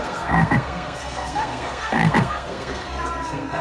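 Three short, loud, low croaks: one at the start, one about two-thirds of a second in, and one just past two seconds in, over steady crowd noise.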